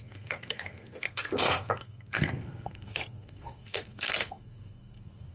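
Small tools being handled on a repair bench: a run of light clinks and taps, with a few sharper knocks about a second and a half, two and a half and four seconds in, dying away after that.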